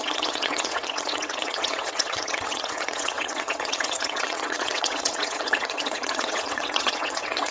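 Pot of green beans and potatoes in broth simmering: a faint steady bubbling with fine crackles.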